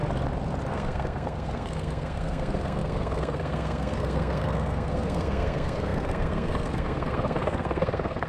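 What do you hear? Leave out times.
Westland Sea King search-and-rescue helicopter flying a low display pass, its main rotor beating steadily over the engine noise.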